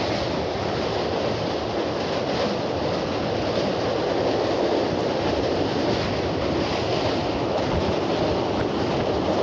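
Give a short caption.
Passenger train running over a steel truss railway bridge: a steady, heavy rumble and clatter of wheels on the bridge, heard from an open coach door.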